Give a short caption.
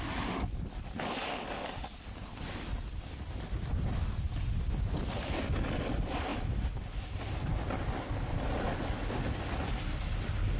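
Wind buffeting the camera's microphone while a snowboard slides over groomed snow, with several louder scrapes as the board's edge bites in on the turns.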